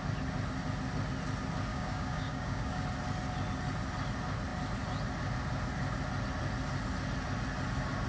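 Diesel locomotive's engine running with a steady low hum as the train rolls slowly along the station platform.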